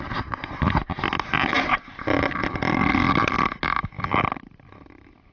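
Loud rubbing and bumping handling noise as the camera is pushed out of the car window, ending abruptly about four and a half seconds in.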